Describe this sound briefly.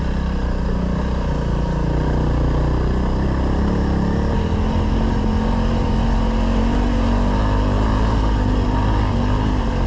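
Dual-sport motorcycle engine running under way, its pitch drifting up and down with the throttle.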